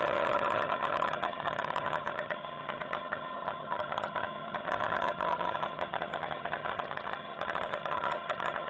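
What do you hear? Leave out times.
Mariner 15 two-stroke outboard motor idling steadily with its cowling off.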